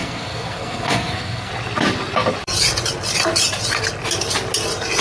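Metal spatula stirring fish curry in a metal kadai, knocking against the pot about once a second at first, then scraping and clinking more quickly, some strikes ringing briefly. The simmering gravy sizzles faintly underneath.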